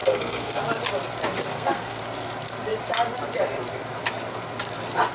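Fried rice sizzling on a steel teppanyaki griddle while a metal spatula scrapes and taps the plate, scooping the rice into a bowl. The hiss is steady, with several sharp clinks.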